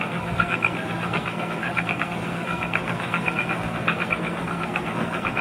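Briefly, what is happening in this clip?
Large band sawmill running steadily: a constant machine drone with a fast, even pulse, unchanging throughout.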